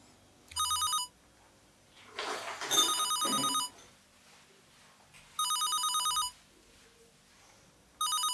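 A telephone ringing: a trilling two-tone ring of just under a second, repeating about every two and a half seconds, four rings in all. About two and a half seconds in, a louder scraping rush of noise overlaps the second ring.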